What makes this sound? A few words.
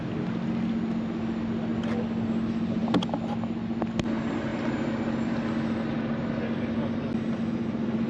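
engine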